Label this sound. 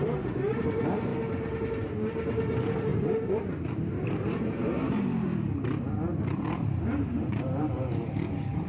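motorcycle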